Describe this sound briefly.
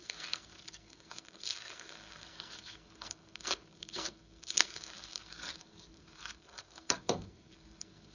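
Hands kneading and pressing slime, giving irregular sticky pops and crackles with quieter pauses between them.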